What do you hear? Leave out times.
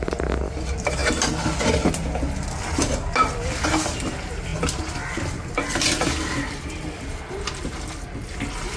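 Wooden spatula stirring chunks of beef in masala inside a clay pot, scraping round the pot with a faint sizzle underneath and several sharp knocks of the spatula against the pot's rim.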